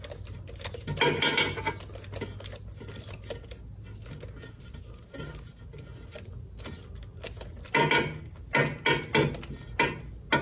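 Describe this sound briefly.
Hand ratchet clicking in short runs, with scattered small metal tool clicks between, as a new spark plug is run in and tightened by hand through an extension down the plug well.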